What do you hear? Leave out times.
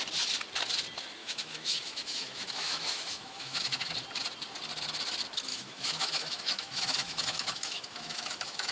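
A pen tracing a cardboard template onto sheet steel, scratching and rubbing across the metal in many short, uneven strokes, with the cardboard and the steel sheet sliding and shifting on the steel workbench.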